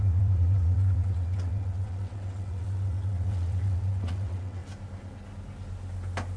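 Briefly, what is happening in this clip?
KONE hydraulic elevator car travelling upward, a steady low hum running through the ride and swelling and easing as it goes. Scattered light clicks and ticks come from the car and shaft.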